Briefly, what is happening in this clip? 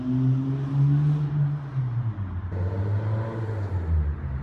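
Loud car exhausts accelerating hard along a city street: one engine after another, each note climbing through the gears, with abrupt breaks between passes.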